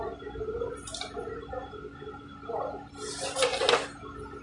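Steady hum of commercial kitchen equipment, with short scraping and rustling as a cut pizza is moved on a wooden board. The longest and loudest scrape, about a second long, comes about three seconds in.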